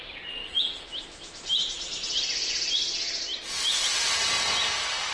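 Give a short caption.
Woodland birdsong.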